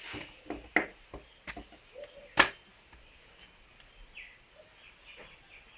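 Sharp clicks and taps from a plastic miniature circuit breaker being handled and wired, two of them loud, about a second in and a little before the middle. Faint bird chirps in the background in the second half.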